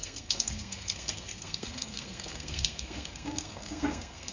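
Light rain: scattered raindrops ticking irregularly on an umbrella over a steady wet hiss.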